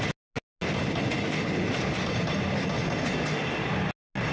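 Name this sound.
train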